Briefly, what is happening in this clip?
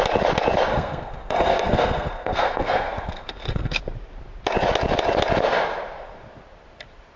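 Semi-automatic pistol fired in quick strings of two to four shots with short pauses between.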